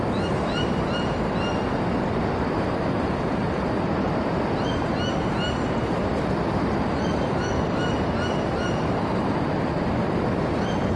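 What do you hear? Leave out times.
Blue bird-of-paradise calling.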